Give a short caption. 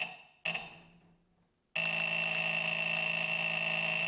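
Faraday fire alarm horn sounding a loud, steady buzzing tone.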